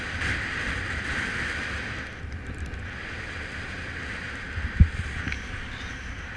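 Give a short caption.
Wind rushing over an action camera's microphone, with a low tyre rumble from a road bike descending fast on asphalt. The rush eases off a little late on, and a single sharp knock sounds soon after.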